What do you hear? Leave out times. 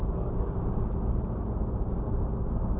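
Steady road and engine rumble of a car driving at town speeds, heard from inside the cabin, heaviest in the low end. A faint steady high whine runs under it.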